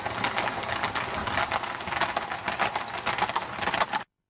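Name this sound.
horse hooves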